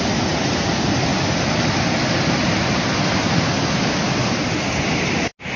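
A waterfall and a fast stream rushing over rocks, making a steady, even rush of water. About five and a half seconds in, the sound drops out for an instant and then resumes.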